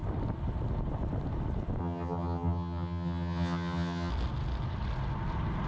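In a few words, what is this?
wind noise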